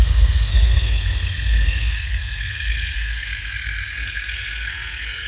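FPV racing quadcopter's brushless motors whining through the onboard camera's microphone, over heavy wind rumble. The whine slides slowly down in pitch as the rumble fades.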